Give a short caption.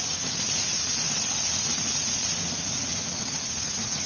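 A modified pulling tractor's engine running loud and steady, with a high whine over the low engine note. The engine's pitch shifts a few times.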